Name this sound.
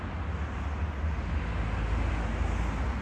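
road traffic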